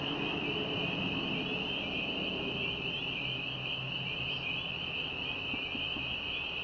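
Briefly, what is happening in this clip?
Dense chorus of spring peepers: a continuous high peeping, many frogs calling at once, over a low hum.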